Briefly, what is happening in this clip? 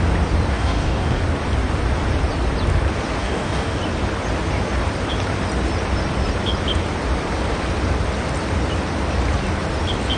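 Steady outdoor river ambience: the even rush of flowing river water with a low wind rumble on the microphone.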